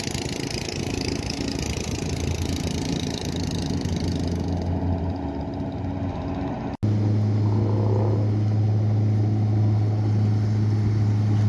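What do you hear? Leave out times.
Express passenger boats running fast on a river: a steady engine drone mixed with the rush of their wake.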